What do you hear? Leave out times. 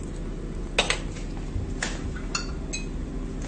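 A few light clicks and taps of kitchen utensils around a plastic mixing bowl.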